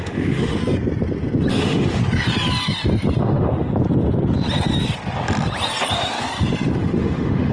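The brushless electric motor of a Team Corally Sketer 4S RC monster truck whining up and down in pitch as it speeds up and slows, twice over, with tyre noise on asphalt under a heavy rumble.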